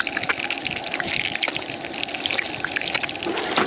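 Crappie fillets frying in hot oil in a skillet: a steady sizzle full of fast crackling pops. Near the end comes a single knock as the pan is shifted on the camp stove's grate.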